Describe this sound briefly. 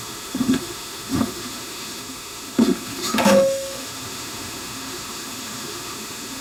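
Kitchen tap running steadily into the sink during hand dishwashing, with dishes knocking and clinking now and then.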